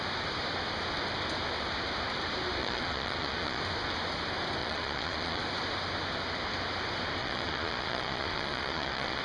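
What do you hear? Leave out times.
Steady rain falling, an even hiss that does not change.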